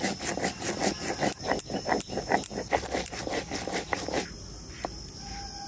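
Stone roller rubbed quickly back and forth over a sil grinding slab, crushing whole cumin seeds into paste: a fast, rhythmic run of gritty scraping strokes that stops about four and a half seconds in. Insects drone steadily in the background.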